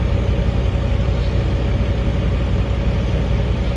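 An engine idling steadily, a constant low drone with a faint steady higher tone over it.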